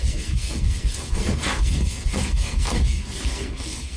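Whiteboard eraser rubbing across a whiteboard in repeated wiping strokes, faint.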